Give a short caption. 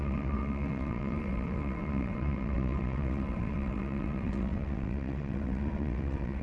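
Interior running noise of a ScotRail Class 334 electric multiple unit in motion, heard from inside the passenger saloon: a steady low rumble of wheels on the track, with a steady high whine throughout.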